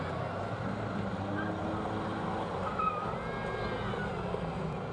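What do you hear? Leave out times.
Banger van engines running and revving at low speed.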